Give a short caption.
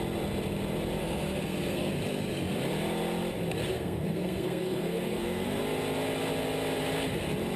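Sport mod race car's V8 engine heard from inside the cockpit at racing speed.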